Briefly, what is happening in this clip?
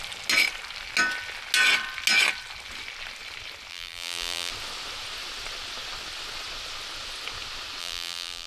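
Cut potato sticks frying in hot oil in a wide black pan.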